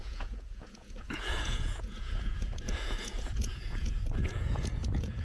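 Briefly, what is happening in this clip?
Running footfalls on a dirt trail, a steady quick rhythm of foot strikes, over a low rumble on the microphone.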